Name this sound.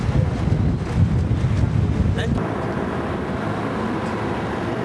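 wind noise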